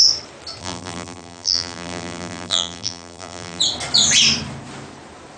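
Small caged finch giving short, high chirps, about eight in all at irregular spacing, some sliding down in pitch; the loudest come at the very start and about four seconds in.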